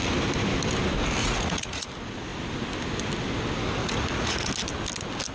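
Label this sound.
carabiner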